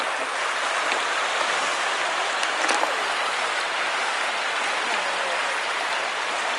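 Shallow river running over a pebble bed: a steady rush of flowing water.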